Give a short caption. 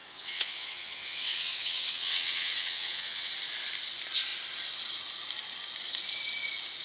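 Squid sizzling faintly on a hot stone slab over a wood fire, with birds calling.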